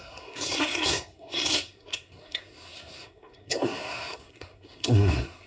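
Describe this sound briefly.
A man eating a cooked mussel from its shell: chewing and mouth noises in short spells.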